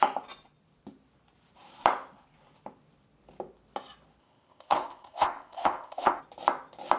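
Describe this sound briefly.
Chef's knife slicing an onion on a wooden cutting board: a few scattered cuts.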